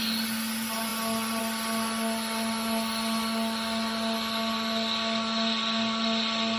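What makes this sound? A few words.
CNC spindle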